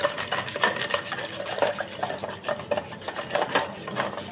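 Wooden madhani (hand churner) twirled rapidly back and forth between the palms in a steel jug of lassi, its wooden head rubbing and knocking against the steel in quick, irregular strokes as the powdered sugar is churned in.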